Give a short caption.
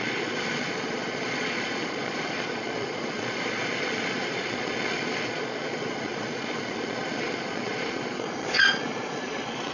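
Masterclass kitchen blowtorch flame burning steadily with an even hiss.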